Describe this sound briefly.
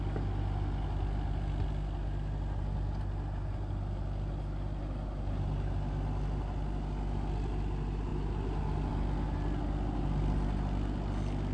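Swaraj 963 tractor's diesel engine running steadily under load, driving a 10-foot double-rotor rotavator that churns through the soil.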